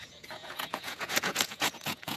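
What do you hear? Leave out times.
Utility knife sawing through packing tape and corrugated cardboard on a shipping box.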